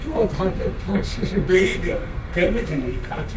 婦聯公園, Taipei City, Taiwan - Two elderly
Songshan District, Taipei City, Taiwan